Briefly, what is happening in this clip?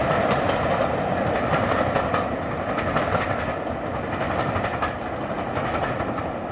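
Class 37 diesel locomotive running as it hauls a train of coaches past: a steady, loud engine roar mixed with wheel-on-rail noise.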